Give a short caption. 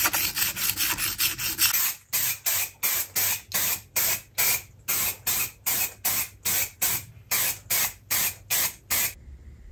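Aerosol spray can hissing as blue paint is sprayed onto a metal crank handle.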